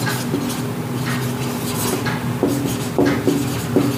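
Marker pen writing on a whiteboard: faint scratching strokes with a few small clicks as the pen lifts and touches down.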